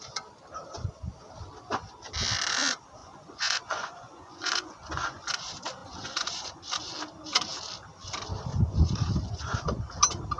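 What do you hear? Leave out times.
Rubber A36 V-belt being worked by hand onto the air-compressor pulley of an OM 366 LA truck engine, engine off.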